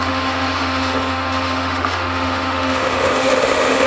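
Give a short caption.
Keurig single-serve coffee maker brewing: its pump hums steadily while coffee streams into a mug.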